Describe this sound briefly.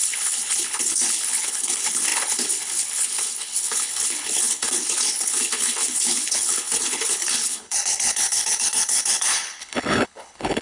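Hand stirring of creamed margarine, sugar, vanilla and yogurt in a stainless steel bowl: rapid steady strokes, the utensil scraping and clicking against the metal.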